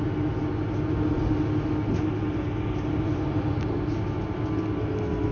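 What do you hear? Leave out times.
Mercedes-Benz Citaro C2 hybrid city bus standing stationary at a stop with its engine idling.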